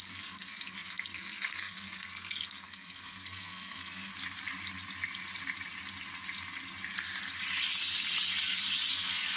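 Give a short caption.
Whole sea bream frying in hot oil in a pan.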